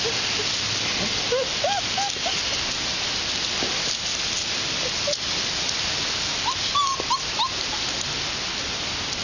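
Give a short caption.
Puppies tugging at a squeaky toy squirrel over a steady hiss.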